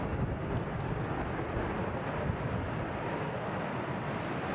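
Airbus A380 jet engines running as the four-engined airliner rolls along the runway: a loud, steady rushing rumble with no change in pitch.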